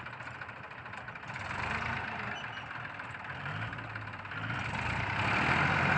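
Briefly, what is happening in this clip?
Massey Ferguson 1035 DI tractor's three-cylinder diesel engine running at low speed.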